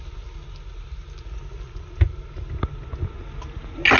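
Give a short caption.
A wooden spoon stirring pasta in a metal pot, with scattered scrapes and knocks against the pot's side, coming in short bunches.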